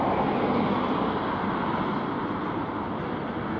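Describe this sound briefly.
Steady road traffic: cars passing on a multi-lane road, a continuous rush of tyre and engine noise.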